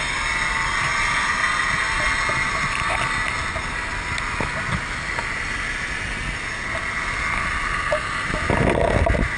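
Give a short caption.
Underwater camera recording.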